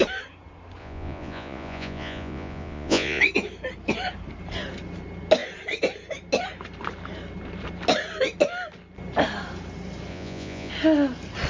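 A woman with cystic fibrosis coughing in several separate bouts, the chronic cough of the disease.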